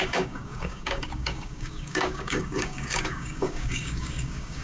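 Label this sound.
sewing machine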